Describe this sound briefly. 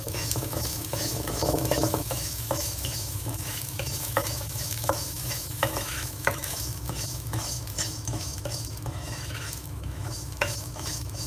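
Wooden spoon stirring and scraping dal grains, whole spices, shallots and garlic around a small nonstick pan, with scattered clicks of spoon on pan over a light, steady sizzle as they roast on low heat.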